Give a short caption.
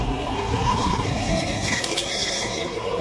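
Go-kart tires squealing on the concrete floor through the corners over the kart's running noise.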